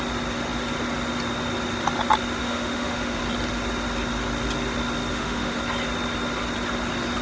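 A steady background hum, with a constant low tone and a faint high whine, and two small clicks about two seconds in.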